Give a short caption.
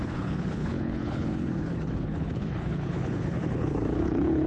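A motocross bike's engine heard from the rider's helmet camera at race pace, revving up and falling back again and again as the rider accelerates and eases off.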